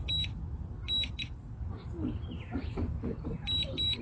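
Drone remote controller sounding its warning alarm: short high double beeps about once a second, pausing briefly in the middle. It signals a weak or lost connection to the DJI Mini 2 while the drone is returning to home. Low wind rumble sits underneath.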